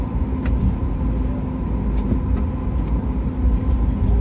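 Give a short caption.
Cabin noise of a Boeing 737 MAX 8-200 taxiing, heard from a window seat beside the wing: a steady low rumble from the rolling aircraft, with a constant hum from the CFM LEAP-1B engines running at low taxi power.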